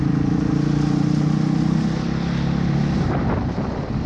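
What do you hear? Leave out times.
Dirt bike engine running at low speed while being ridden, its revs rising and falling several times.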